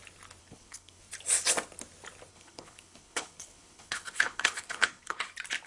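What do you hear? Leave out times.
Close-miked eating of steamed snow crab: chewing, with sharp clicks and crackles of crab shell being broken and picked apart in clusters.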